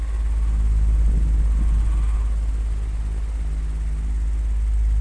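Oscillating electric fan running with a steady low motor hum, its swivelling head giving a couple of faint squeaks. The sound swells as the head turns and fades out at the end.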